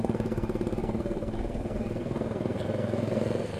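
Single-cylinder four-stroke engine of a Yamaha New Vixion Advance motorcycle running steadily as the bike rides along, with an even pulsing beat.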